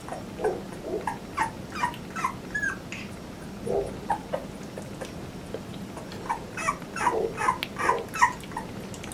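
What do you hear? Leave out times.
A two-week-old chocolate Labrador retriever puppy whimpering and squeaking in many short high calls. The calls come in a first run, ease off.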